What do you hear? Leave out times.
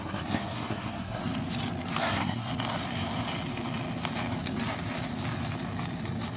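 Pot of water boiling on a gas burner, a steady rumble.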